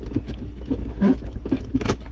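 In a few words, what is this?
hand tools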